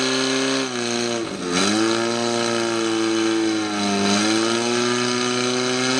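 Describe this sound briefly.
Portable fire pump engine running at high revs while it drives water through the hoses to the nozzles.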